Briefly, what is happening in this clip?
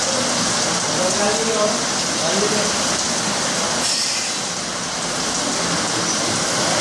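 Heavy rain pouring down in a steady, loud hiss, with people talking in the background.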